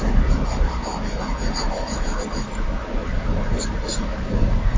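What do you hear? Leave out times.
Charcoal pencil hatching on drawing paper.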